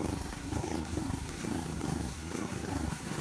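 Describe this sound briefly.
Tabby kitten purring softly and steadily while its chin and cheek are rubbed.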